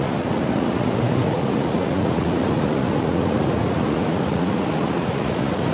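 Steady rushing background noise, even and unbroken, with no distinct calls or other sounds standing out.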